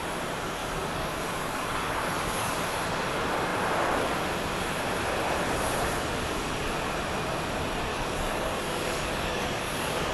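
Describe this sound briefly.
Jet engines of a Delta Airbus A330-900neo (Rolls-Royce Trent 7000 turbofans) on landing: a steady engine hum through the final approach, touchdown and rollout.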